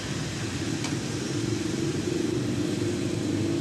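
Steady low rumble of road traffic, with a single short click about a second in.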